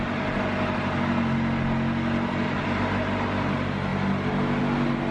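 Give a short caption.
McLaren 570's twin-turbo V8 idling steadily.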